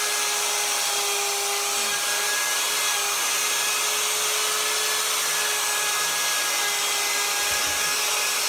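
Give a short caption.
Corded trim router running at a steady high whine as its bit cuts wood, with a few brief low knocks.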